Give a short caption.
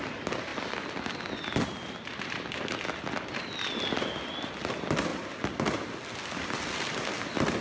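Many fireworks going off at once.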